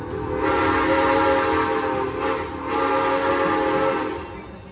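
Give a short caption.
Steam whistle of a 3 ft narrow gauge steam locomotive blowing for a grade crossing as the train approaches.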